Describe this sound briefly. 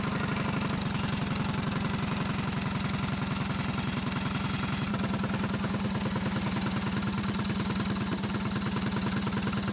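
A custom minibike's air-cooled engine running on the stand, held at a fast speed with rapid, even firing.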